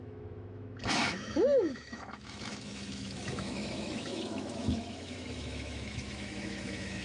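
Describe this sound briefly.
Water spraying steadily from a pull-down faucet's sprayer head into a stainless steel sink, the first water through the newly installed faucet.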